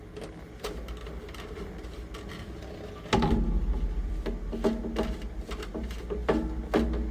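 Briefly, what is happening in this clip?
Paper towel wiping and rubbing over a white plastic Rubies stormtrooper armor piece, taking off wet weathering paint, with irregular clicks and knocks as the plastic is gripped and turned.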